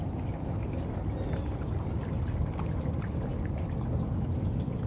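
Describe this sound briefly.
A white-tailed buck eating apple close up: wet chewing and crunching with scattered small clicks.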